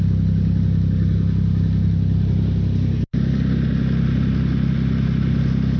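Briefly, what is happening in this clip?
A motor running steadily at a constant low pitch, like an idling engine.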